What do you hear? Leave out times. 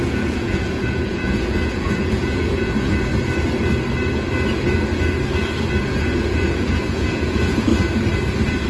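Loaded rock-train gondola cars rolling steadily past over a grade crossing: a continuous deep rumble of steel wheels on rail with rattling clickety-clack.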